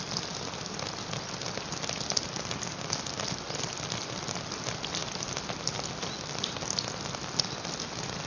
Dripping eaves at 삼화사 (Samhwasa)
Circum-ambulation of Samhwasa temple during a rainfall. Mureung Valley, East Coast of South Korea. Although the close-by river is audible, this building is far from any main roads and avoids traffic sound disturbance.
Donghae-si, Gangwon-do, South Korea, 6 October